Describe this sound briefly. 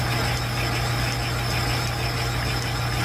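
Metal lathe running steadily, turning a brazed-up steam engine piston, with a constant low machinery hum.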